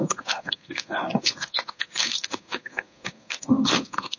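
Thick homemade slime being stretched and squished by hand, making quiet, scattered clicks and small pops as air bubbles in it burst.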